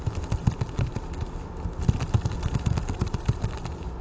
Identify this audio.
Sound effects > Animals
A cricket scurrying.